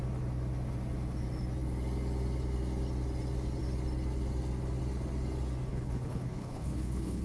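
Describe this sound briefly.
A 550 bhp Volvo grab lorry's diesel engine with a straight-through Truckmax exhaust, heard from inside the cab, pulling steadily at road speed.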